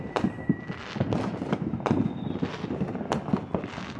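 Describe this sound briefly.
Fireworks going off in quick succession.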